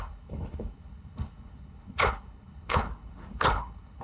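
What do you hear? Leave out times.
Glossy glue slime being poked and pressed with fingers, giving sharp clicking pops.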